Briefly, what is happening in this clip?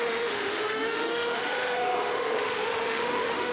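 A field of winged mini sprint cars racing on a dirt oval, their engines running together in a steady drone. Several overlapping engine pitches rise and fall as the cars lap the track.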